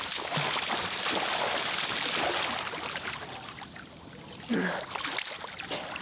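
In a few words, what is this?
swimmer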